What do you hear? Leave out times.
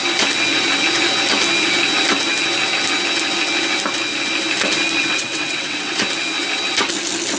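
Electric drive spinning a LEGO two-stroke model engine while its bug-zapper-fed spark plug ticks rapidly and unevenly over a steady electric-motor whine.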